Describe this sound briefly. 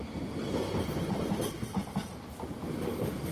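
SNCB AM08 Desiro ML electric multiple unit passing close by, its wheels rumbling on the rails, with a sharp pair of clicks each time a bogie's two axles cross a rail joint.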